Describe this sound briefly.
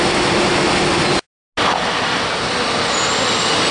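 City street traffic.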